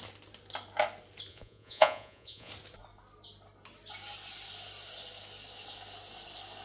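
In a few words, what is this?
chicks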